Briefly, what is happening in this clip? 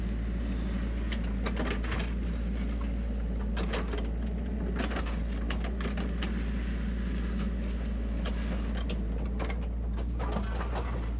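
Excavator's diesel engine running steadily with a constant low hum, with irregular rustling and clicks from walking through tall grass.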